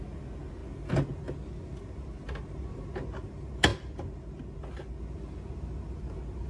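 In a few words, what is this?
printer tray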